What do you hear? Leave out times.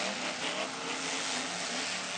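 Several figure-8 race cars' engines running and revving together, their pitches rising and falling as they accelerate and slow around the track.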